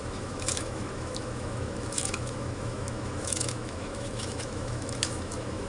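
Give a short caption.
Kitchen food-preparation sounds: scattered sharp clicks and cracks over a steady low hum.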